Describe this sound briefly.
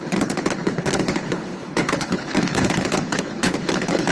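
Aerial fireworks display.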